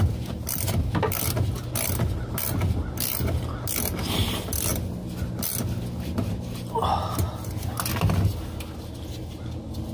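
Socket ratchet wrench clicking in short back-and-forth strokes, about two a second, as a bolt on a car battery is undone. The clicking stops a little past two-thirds of the way in, leaving a faint low hum.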